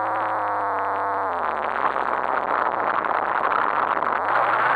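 RC car motor running, heard muffled through the action camera's sealed housing mounted on the car. A steady pitched hum gives way after about a second and a half to a rough, rattling rumble as the car drives over bumpy dirt. The hum comes back, rising, near the end.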